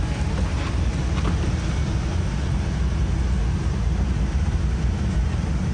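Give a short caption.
Steady low rumble of a Boeing 787-9's cabin air system running while the aircraft is boarding, with a few faint clicks over it.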